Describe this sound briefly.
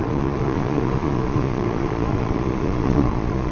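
Steel wheels of a moving express train clattering and rumbling on the rails, heard at the open rear end of the last car.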